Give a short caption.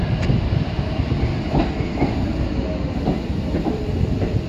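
R46 subway train pulling into the station on the near track.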